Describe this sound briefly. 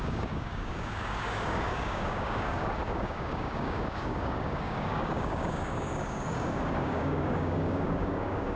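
Steady road and traffic noise from a car driving on a highway, with tyre and wind noise.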